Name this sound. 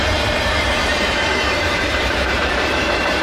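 freight train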